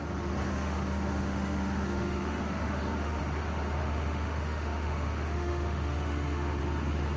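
Tractor diesel engine running steadily, an even low drone.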